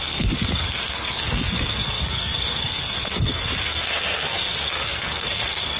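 Low thuds and knocks as a caught fish is handled and put into a plastic basket, with one sharper thump about halfway through. A steady high-pitched insect chorus runs behind.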